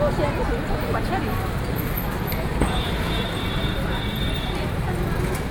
Shanxi Road, Shanghai - in the corner
Standing next to the restaurant, Shopping street sounds, The crowd, Trumpet, Brakes sound, Footsteps, Binaural recording, Zoom H6+ Soundman OKM II